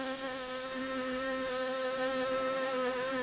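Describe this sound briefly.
Bees buzzing.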